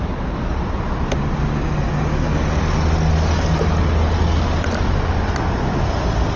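City road traffic: cars driving past a pedestrian crossing, with a low engine drone that swells around the middle as a vehicle goes by. A few sharp clicks sit on top of it.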